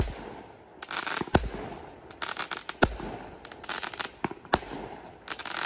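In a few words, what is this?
fireworks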